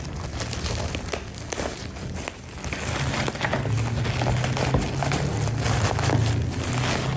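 Grey plastic mailer bag crinkling and tearing as it is ripped open by hand, with a run of sharp crackles.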